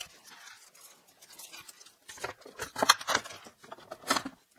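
Handling noise from an insulated concrete form, its expanded-polystyrene foam panel and plastic ties scraping and knocking as it is stood up and set on a plywood tabletop. It is faint at first. From about two seconds in comes a run of scratchy scrapes and knocks, loudest around the middle and again near the end.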